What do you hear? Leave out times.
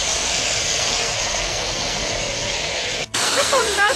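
Steady rush of falling water, a park fountain's jet splashing down into a pond.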